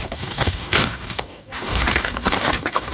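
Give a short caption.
Hands rummaging through plastic shopping bags of school books and papers: the bags crinkling and rustling, with irregular knocks and clicks as books and paper are moved.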